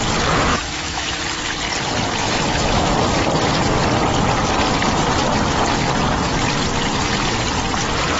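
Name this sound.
water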